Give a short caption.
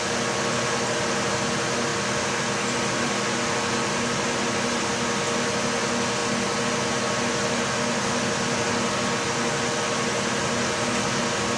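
Steady mechanical hum and hiss holding several steady tones, with no change throughout.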